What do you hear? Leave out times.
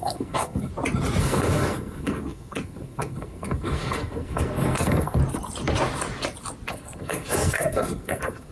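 Close-up biting, crunching and chewing of crispy fried fast food, with irregular crackles and wet mouth sounds.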